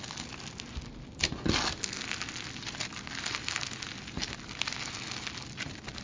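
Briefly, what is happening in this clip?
Clear bingsu slime packed with bingsu beads being pressed, squished and stretched by hand: a dense, irregular crunchy crackle, with sharper pops now and then.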